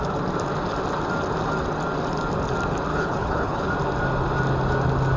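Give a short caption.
Solowheel electric unicycle rolling over wet asphalt, heard from right beside the wheel: a steady hiss of the tyre through the wet road surface, with a thin, steady high whine from the hub motor.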